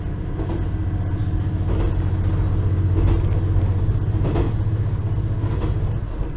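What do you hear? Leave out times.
KiHa 110 series diesel railcar running along the line, heard from inside its rear cab.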